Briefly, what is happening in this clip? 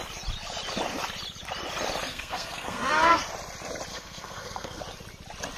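Water sloshing and splashing as bamboo polo fish traps are plunged into shallow pond water, with scattered small knocks.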